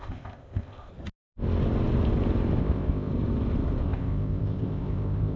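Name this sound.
motorcycle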